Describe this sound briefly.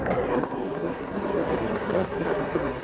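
Steady rush of wind buffeting the phone's microphone, mixed with the road noise of a moving car.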